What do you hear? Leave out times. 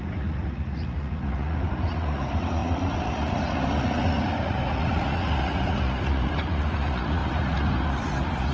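Ambulance engine rumbling as it pulls out and drives closer.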